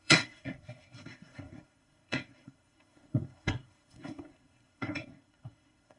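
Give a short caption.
Hard assembly parts knocking and clinking against each other as they are picked up and set down: about half a dozen separate knocks.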